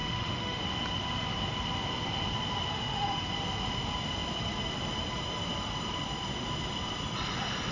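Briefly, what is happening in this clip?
Kintetsu 80000 series Hinotori electric limited express train pulling slowly into a station platform.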